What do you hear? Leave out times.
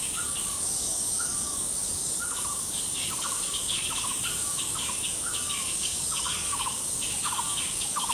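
Forest insect and bird chorus: a steady high-pitched insect drone.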